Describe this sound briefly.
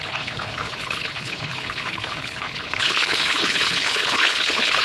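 Battered chicken drumsticks deep-frying in hot oil in a wok.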